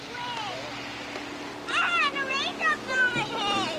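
A young child's high-pitched voice making calls or babble with no clear words: a short falling call early on, then livelier squealing sounds from about two seconds in.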